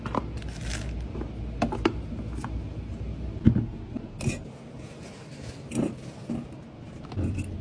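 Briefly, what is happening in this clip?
Glass storage jars being handled on a table: scattered clicks, taps and clinks, with the metal wire clasp of a clip-top jar clicking.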